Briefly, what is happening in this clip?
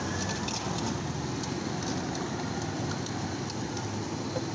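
Steady noise of a street stall's drum-shaped deep fryers, oil sizzling, with a few light metal clinks.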